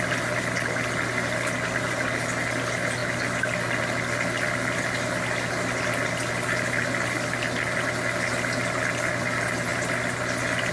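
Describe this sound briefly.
Steady running water of a reef aquarium's circulation, a constant trickling rush over a low, even hum of its pumps.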